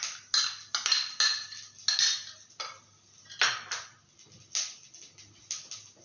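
A metal spoon clinking and scraping against a bowl in quick, irregular strokes, thickest in the first couple of seconds and sparser after: curd being mixed with water.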